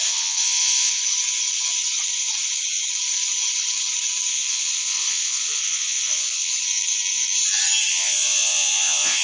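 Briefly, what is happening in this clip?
Electric tattoo machine running steadily as it lines a tattoo outline in black ink on skin.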